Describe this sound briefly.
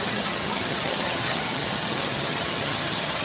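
Steady rushing hiss of water on a flooded street, as cars and auto-rickshaws splash through the floodwater.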